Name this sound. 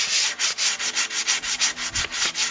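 power saw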